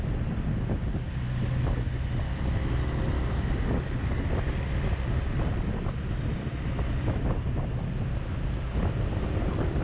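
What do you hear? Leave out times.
Wind buffeting the microphone while riding a Yamaha NMAX 155 scooter, its single-cylinder engine droning steadily underneath.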